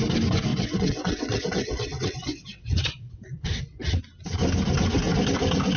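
Marker scribbling quickly back and forth on paper as a sheet is coloured in solid, with a short break about two and a half seconds in.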